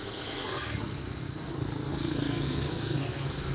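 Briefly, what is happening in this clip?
A motor vehicle passing by on the street.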